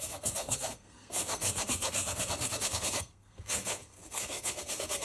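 A dry clean eraser rubbed rapidly back and forth over a sneaker's suede, several strokes a second, in three spells with short breaks, to lift marks.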